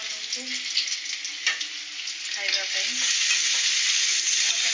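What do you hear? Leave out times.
Food sizzling as it fries in a pan on a gas stove, with a spatula stirring, scraping and knocking against the pan.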